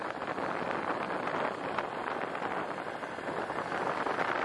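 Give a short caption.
A vehicle driving slowly along a gravel road: a steady rush of tyre and road noise mixed with wind on the microphone, swelling a little now and then, with no engine tone standing out.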